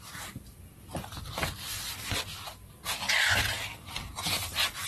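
Pencil scratching across a paper workbook page in short tracing strokes, faint, with a louder scratchy stroke about three seconds in.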